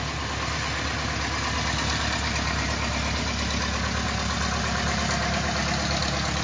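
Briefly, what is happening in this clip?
Single-engine light aircraft's piston engine and propeller running at low taxiing power: a steady, low drone.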